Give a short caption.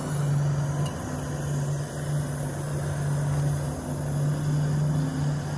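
A steady, low engine drone holds throughout, a constant hum with no change in pitch.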